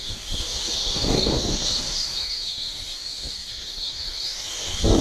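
Holy Stone HS110D quadcopter's four propellers whining steadily as it hovers in strong wind, the pitch wavering up and down. Wind rumbles on the microphone about a second in and again near the end.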